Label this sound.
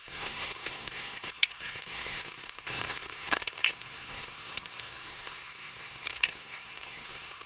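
metal parts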